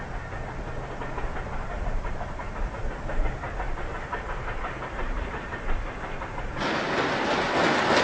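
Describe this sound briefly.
Steam locomotive hauling its train past, wheels clattering over the rail joints.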